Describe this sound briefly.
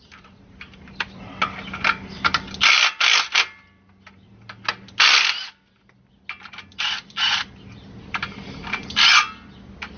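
Hand tools clanking and scraping against metal parts as a pickup's front steering knuckle is taken apart.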